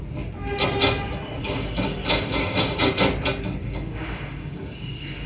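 Stainless steel retractor parts clicking and clinking as a Harrington retractor blade is fitted into a clamp on a Thompson retractor frame: a string of light metal clicks and taps, thickest in the middle.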